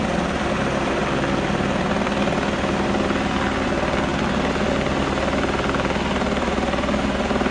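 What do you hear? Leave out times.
Single-rotor helicopter hovering low with a load slung beneath it on a long line, its rotor chopping rapidly and steadily over the turbine's whine.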